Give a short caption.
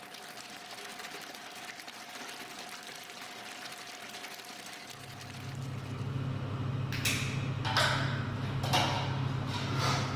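Young beer running from a transfer pipe into an open fermenting tub, a steady splashing hiss.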